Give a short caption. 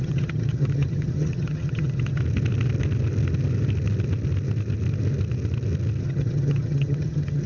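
Longboard wheels rolling over rough asphalt.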